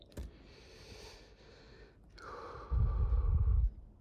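A person breathing out near the microphone: a soft breathy exhale, then a heavier one about two and a half seconds in whose air hits the microphone as a loud low rumble for about a second.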